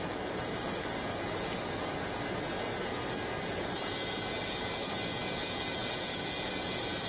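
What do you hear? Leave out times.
Electric nail file (e-file) with a fine bit running steadily on toenail cuticles: a constant whirring hiss.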